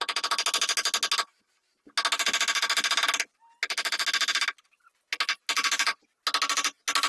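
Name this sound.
mallet and chisel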